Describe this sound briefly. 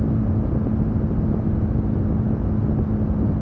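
Cyclone RX3 motorcycle engine running steadily at cruising speed. Its hum is even, with no gear changes or throttle blips.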